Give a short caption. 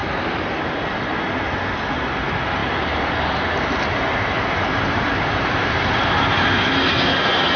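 Airbus A330-200 jet engines at taxi power as the airliner rolls past.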